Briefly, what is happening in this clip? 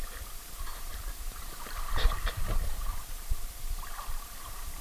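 Water sloshing and splashing irregularly over a steady low rumble.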